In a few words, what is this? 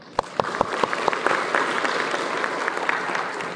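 applause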